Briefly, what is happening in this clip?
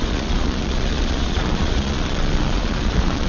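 UH-72 Lakota twin-turbine helicopter running on the ground with its main rotor turning: a steady rush of rotor and turbine noise with a faint high whine.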